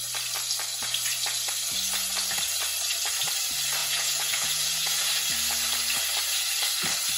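Calamari rings frying in hot cooking oil: a steady sizzle with dense, irregular crackling.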